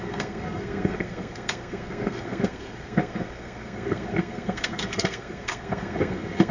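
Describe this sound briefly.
PYE 39HC valve shortwave receiver's loudspeaker giving a steady hum and hiss broken by irregular sharp crackles and pops.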